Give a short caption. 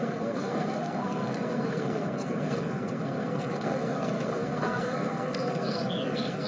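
Steady, quiet rushing noise like running water.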